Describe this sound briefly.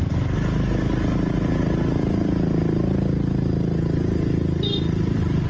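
Motorcycle engine running steadily at low speed close by.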